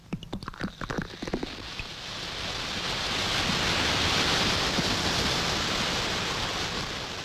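Fizzy ginger ale poured from a bottle into a glass. A few clicks at first, then a hiss of bubbles that swells as the glass foams up and slowly fades.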